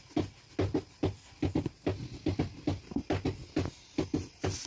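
A red pencil drawing short strokes on a sheet of paper laid on a table: a run of small, irregular taps and scratches, about three a second.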